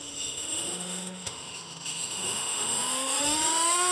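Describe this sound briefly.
Small hand-cranked siren giving a single-tone wail: the pitch sags.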